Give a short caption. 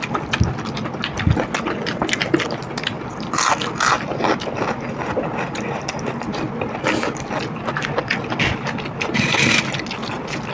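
Two people eating watered rice (pakhala bhata) by hand: wet rice being mixed and scooped with fingers, chewing, and many small clicks, with a few louder short bursts spread through.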